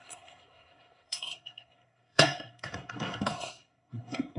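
Glass mixing bowl clinking and knocking against the metal of the pressure cooker, several sharp clinks in a cluster from about halfway in, the first one the loudest. At the start the sizzle of the searing beef in the Instant Pot's inner pot dies away under the poured sauce.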